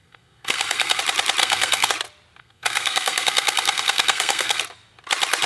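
MP5-style airsoft gun firing on full auto in three rapid bursts of sharp, evenly spaced clacking shots: a longer burst about half a second in, another about three seconds in, and a short one near the end.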